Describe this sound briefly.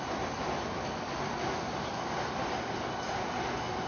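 Steady, even rushing noise with no distinct events.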